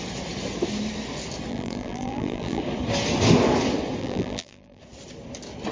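Steady street background noise, a mix of low rumble and hiss, with a louder burst about three and a half seconds in. Then the noise drops away suddenly for about a second before it returns.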